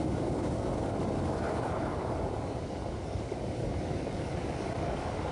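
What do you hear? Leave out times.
High-tide sea waves breaking and washing up over a pebble beach.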